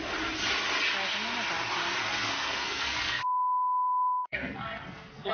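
A single steady high beep lasting about a second, a censor bleep that mutes all other sound, coming a little past the middle and ending with a sharp click. Before it, a busy background of voices and noise.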